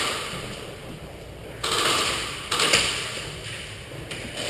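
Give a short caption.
Rustling movement noise from a player creeping with a gun.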